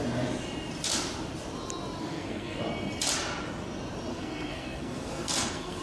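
A camera taking photos: three short, sharp shutter-and-flash clicks about two seconds apart, over faint room chatter.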